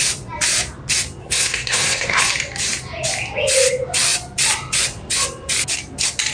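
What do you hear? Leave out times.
Hand sanding.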